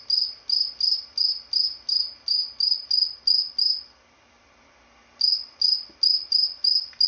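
Cricket chirping, played back from an online video through computer speakers: short, high chirps at a steady rate of about three a second. The chirping stops for about a second just past the middle, then resumes at the same rate.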